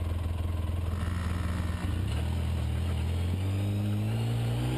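ATV engine running under way, heard from on board: a steady engine note that shifts a little past one and a half seconds in, then climbs gradually over the last couple of seconds as the quad speeds up.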